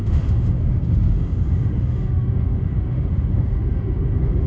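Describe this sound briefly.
Steady low rumble inside a jet airliner's cabin during landing.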